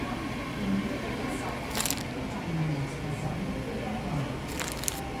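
Plastic food wrapping crinkling in two short bursts, about two seconds in and again near the end, as a packaged bun is handled, over a steady murmur of background voices.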